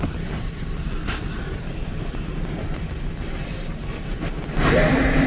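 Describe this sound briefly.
1928 Lima-built Shay geared steam locomotive running with a steady low rumble.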